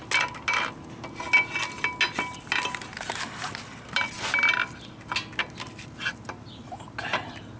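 Steel clutch pressure plate being shifted over the flywheel of a Honda D17A2 engine to seat it on the flywheel's locating dowels: repeated metal-on-metal clinks and scrapes, some leaving a brief ringing.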